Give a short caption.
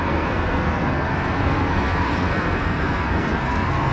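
Road traffic: a steady wash of car tyre and engine noise.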